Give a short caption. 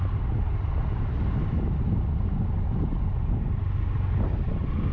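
Motorcycle engine running at low town speed under steady wind and road noise, its pitch rising and falling a couple of times.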